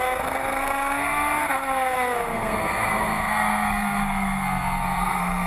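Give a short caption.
Onboard sound of a Honda CBR sport bike's inline-four engine at track speed. The revs climb on the straights and drop away as the bike brakes and shifts down for corners, several times over, under a steady rush of wind noise.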